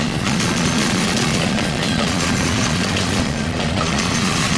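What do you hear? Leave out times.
A loaded double-stack intermodal train's container well cars rolling past, a steady noise of steel wheels running on rail.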